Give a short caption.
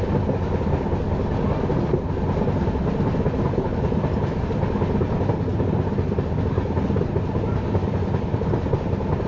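Passenger train running along the track, heard from on board: a steady loud rumble of the coaches with wheels clattering over the rails.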